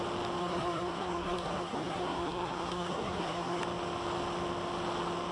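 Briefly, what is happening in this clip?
Brushless electric motor and propeller of a Bixler 1.1 FPV foam plane (Turnigy 2826-6 motor, 8x3.4 prop) running steadily at an even, unchanging pitch, heard from the camera on board, under a steady rush of air noise.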